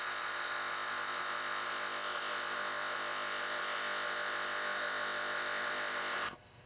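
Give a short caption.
AC TIG welding arc on cast aluminum: a few quick crackling clicks as the arc strikes.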